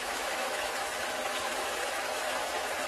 Ghost of the underground stream, Údolní, Praha, Czechia - Ghost of the underground stream
The presence of the underground stream flowing underground can be hear occasional through drain grills in the road. It's path can be followed by ear by listening out for such clues.
Praha, Česko, April 2022